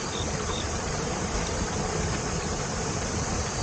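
Insects chirping in a steady rhythm of about two to three chirps a second, fading out about a second in, over a steady hiss.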